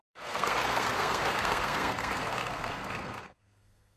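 Audience applauding, starting a moment in and cutting off suddenly about three and a half seconds in.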